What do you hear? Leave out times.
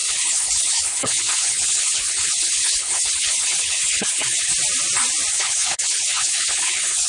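Beef cubes with ginger and scallion sizzling loudly in a hot wok as a metal spatula stirs and scrapes them.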